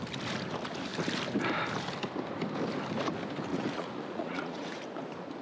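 Sea water lapping and splashing against a kayak's hull, with wind buffeting the microphone; an irregular patter of small splashes over a steady rush of noise.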